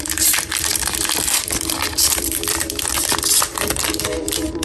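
Foil wrapper of a Pokémon booster pack being torn open and crinkled between the fingers: an irregular run of crackling rustles.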